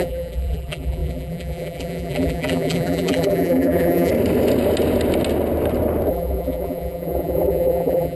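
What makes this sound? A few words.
drift trike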